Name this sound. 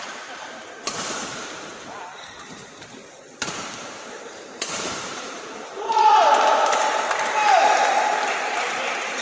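badminton rally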